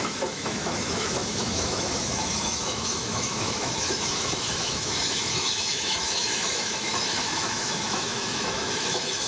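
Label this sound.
steam locomotive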